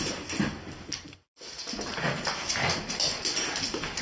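Two dogs play-fighting over a toy: irregular scuffling and scrabbling with short dog vocal sounds mixed in, broken by a brief gap about one and a half seconds in.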